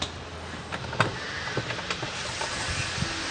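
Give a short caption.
Two-post car lift lowering the car: a steady low motor hum with scattered sharp clicks and metallic knocks.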